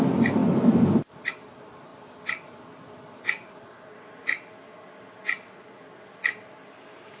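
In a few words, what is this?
clock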